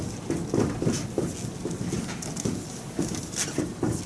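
Dry-erase marker writing on a whiteboard: a string of short, irregular squeaks and taps as the letters are drawn.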